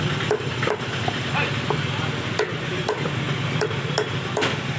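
Large butcher's knife chopping a country chicken into pieces on a wooden log block: sharp, irregular chops about two a second, over a steady low background hum.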